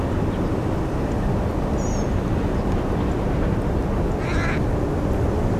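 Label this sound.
bird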